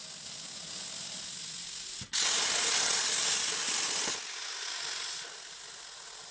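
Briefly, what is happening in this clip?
CNC plasma cutter torch cutting through metal plate with a loud, steady hiss for well over half the time, stopping abruptly.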